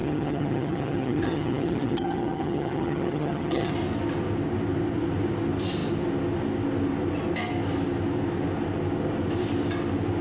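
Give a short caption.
Steady drone of a ship's machinery heard in the galley.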